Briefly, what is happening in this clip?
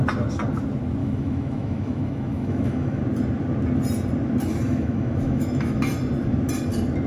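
Scattered metallic clicks and clinks of a metal spatula and utensils against a steel teppanyaki griddle and bowls, a couple of them ringing briefly.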